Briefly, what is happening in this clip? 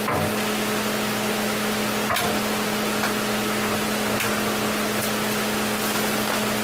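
Steady low electrical hum.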